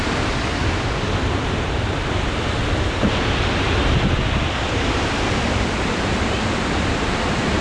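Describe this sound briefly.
Burney Falls, a tall waterfall, pouring into its plunge pool close by: a steady, even rush of falling water, with a few brief knocks.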